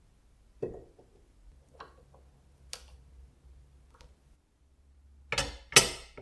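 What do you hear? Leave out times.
Clinks, scrapes and knocks of metal and crockery being handled.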